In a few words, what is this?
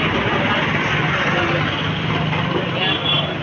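street traffic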